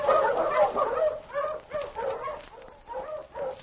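Team of sled dogs barking and yelping as the sled is mushed off, a string of quick barks that fades away as the team moves off.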